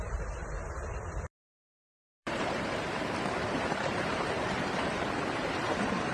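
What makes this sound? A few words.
floodwater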